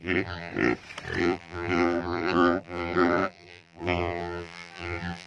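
Several pigs grunting in quick short calls, one after another with a brief lull about three and a half seconds in: hungry pigs clamouring for feed.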